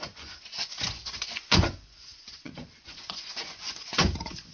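Wooden trough boards being levered off with a crowbar: a string of wood knocks and creaks, the two loudest cracks about one and a half seconds in and near the end. The boards are screwed on and hold firm against the bar.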